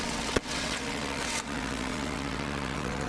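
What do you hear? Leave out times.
Road roller's diesel engine running steadily as its steel drum rolls over bags of chocolate cereal.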